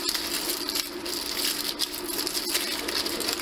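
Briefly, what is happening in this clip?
Raw chicken breast sizzling in hot liquid in an enamelled cast iron pot.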